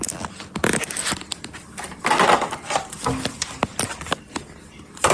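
Handling noise on a handheld phone: irregular rustling, scraping and light knocks as it moves and is covered. The loudest rubbing comes about two and a half seconds in, with another sharp rustle near the end.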